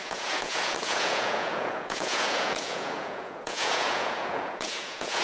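Fireworks display: about ten sharp bangs at uneven intervals over a continuous hiss.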